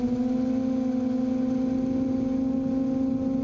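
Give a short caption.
Steady electric hum of a QAV540G quadcopter's motors and propellers, heard from its onboard camera.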